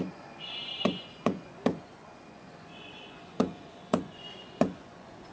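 Hard woody mahogany fruit capsule knocked against a brick wall, seven sharp knocks in two bursts, to crack the pod open and free its seeds.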